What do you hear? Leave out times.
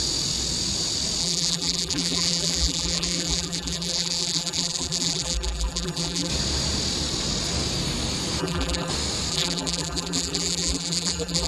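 Low steady hum of a hydraulic modular trailer's power unit running while its control levers are worked; the hum shifts in pitch a few times. Over it runs a steady high shrill of insects.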